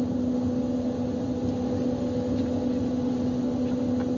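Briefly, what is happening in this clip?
Jet airliner's engines humming steadily, heard inside the cabin while the plane taxis, with a constant low drone.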